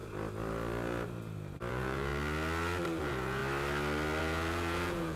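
Yamaha R15 V4's single-cylinder engine through a loud aftermarket exhaust, heard from the saddle under acceleration. The pitch climbs, drops at a gear change about three seconds in, climbs again, then falls as the throttle closes near the end.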